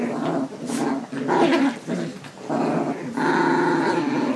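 Chihuahuas growling in a run of short growls with brief gaps, as they pull against each other on a rope toy in a tug of war.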